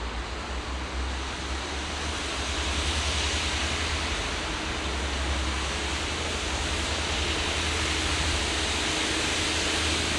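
Network Rail Windhoff multi-purpose vehicles working as a railhead treatment train, their high-pressure water jets hissing steadily as they blast leaf contamination off the rails, over a low engine rumble. The hiss swells about one and a half seconds in as the train draws closer.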